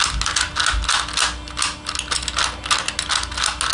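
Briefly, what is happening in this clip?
Megaminx puzzle being turned quickly by hand.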